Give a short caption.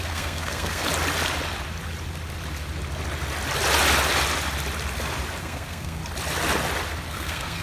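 Small waves washing.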